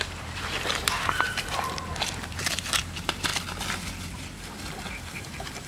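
Bangkaew puppies scampering over grass and dry leaves: a busy patter and rustle of small paws, with a few brief high squeaks about one and a half seconds in.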